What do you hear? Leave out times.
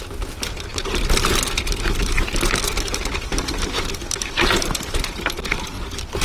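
Mountain bike rolling over a rough dirt singletrack, its frame and parts rattling and clicking quickly over the bumps along with the noise of the tyres on the dirt.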